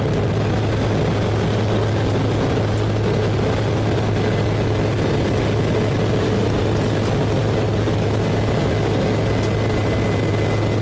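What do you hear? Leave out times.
Cabin noise of an Embraer 170 in the climb after takeoff, heard inside the cabin: a steady drone of its two GE CF34-8E turbofans at climb power with the rush of airflow, and a strong low hum underneath.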